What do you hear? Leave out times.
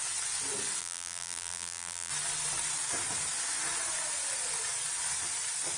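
Tamarind poha (puli aval) sizzling steadily in hot tempering oil in a kadai while it is stir-fried with a wooden spatula. The spatula scrapes and knocks against the pan a few times.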